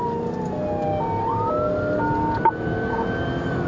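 Police car siren on a slow wail, falling in pitch, then rising about one and a half seconds in and holding, over the engine and road noise of the patrol car at highway speed. Short alternating high and low tones of a second siren sound in the middle, and a single sharp click comes about two-thirds of the way through.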